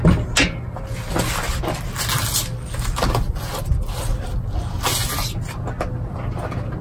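A rubber slide-out wiper seal on an aluminum strip being pulled away from the camper frame, its butyl tape tearing loose in a series of short, irregular tearing sounds. Two sharp knocks near the start, as a cordless drill is set down on a wooden bench.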